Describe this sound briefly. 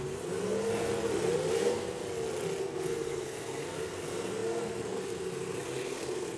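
Several demolition derby cars' engines revving high and dropping back over and over, their pitches overlapping as the cars spin their wheels in the mud and push against each other.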